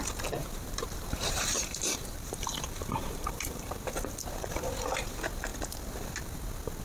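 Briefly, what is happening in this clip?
A person eating fried fish and rice by hand, close to a clip-on microphone.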